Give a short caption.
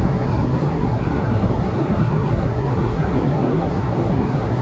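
Steady low drone inside the passenger cabin of a Boeing 767-400 in cruise at about 36,000 ft: engine and airflow noise heard from the seat.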